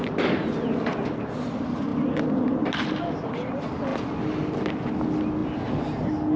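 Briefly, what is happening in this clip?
Outdoor background of distant, indistinct voices.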